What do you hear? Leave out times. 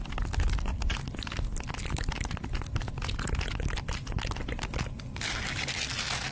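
Close-miked crackling, crinkling and tearing as a dry, crunchy beige object is crushed and picked apart by long fingernails, a dense run of small crackles.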